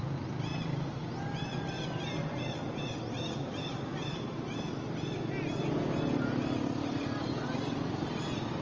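An animal calling over and over: short, high, arching calls, two or three a second, starting about half a second in, over a steady low hum.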